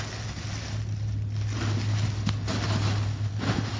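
Plastic packaging rustling and crinkling as it is handled and pulled out of a cardboard box, with one sharp click about two and a half seconds in, over a steady low hum.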